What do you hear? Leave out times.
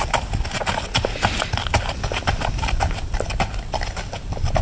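Hooves of a walking horse clip-clopping on frozen dirt: a steady run of short, sharp footfalls.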